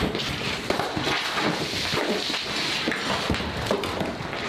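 A large plastic water-cooler jug bursting and spraying its contents, a loud continuous splashing rush broken by many sharp knocks and cracks.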